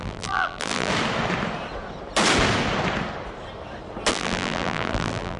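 Ceremonial field guns firing a gun salute: four heavy blasts about two seconds apart, each followed by a long rolling echo.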